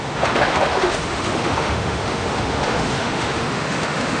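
Sea water washing in the surf: a steady rush of water that swells about half a second in.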